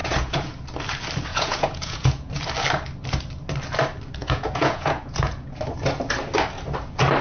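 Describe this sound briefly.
A cardboard hobby box of foil-wrapped hockey card packs being opened and the packs taken out and handled: irregular crinkling and rustling of the foil wrappers and cardboard, with light clicks and taps.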